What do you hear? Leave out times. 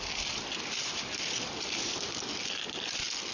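Shingle beach pebbles crunching and clattering as someone shifts about on them, many small stone-on-stone clicks throughout, with wind rumbling on the microphone.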